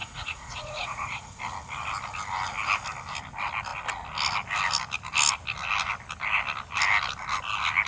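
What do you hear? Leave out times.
A flock of greater flamingos calling: a dense, continuous chatter of many short, overlapping calls that never stops.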